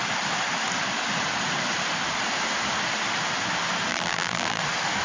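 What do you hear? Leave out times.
A creek in flood stage after days of rain: fast floodwater rushing and churning around tree trunks, a steady, even rush of water.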